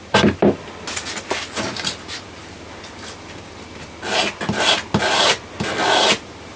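A chisel paring a small wooden insert against a wooden benchtop with a few sharp clicks, then the insert rubbed on a sheet of sandpaper in about four short back-and-forth strokes.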